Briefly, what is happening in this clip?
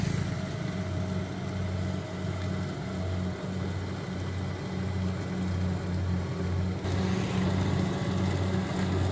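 Rice combine harvester's diesel engine running under load as it cuts, with an even low throb, growing louder as the machine comes closer.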